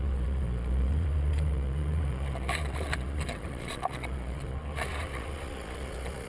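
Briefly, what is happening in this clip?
A large vehicle engine running close by with a deep, steady hum.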